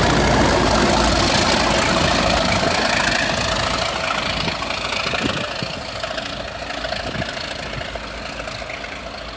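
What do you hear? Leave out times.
LMS Black Five steam locomotive running through with its train of coaches.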